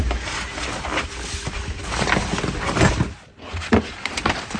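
Someone moving about and handling gear in a camper van: rustling and scattered knocks, the loudest knock about three seconds in. After a short dropout, a few footsteps outside.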